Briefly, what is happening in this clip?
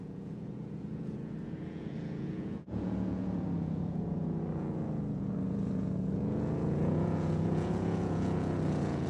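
High-performance offshore powerboat engines running at speed as the boats pass close, a loud, deep engine drone whose pitch wavers and swells.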